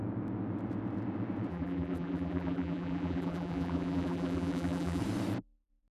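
A steady, loud, low droning rumble with a fast flutter. It grows a little louder and brighter, then cuts off suddenly near the end.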